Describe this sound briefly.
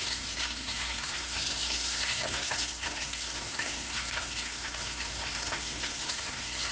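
Breaded chicken breast and basa fish fillets shallow-frying in hot oil in two pans.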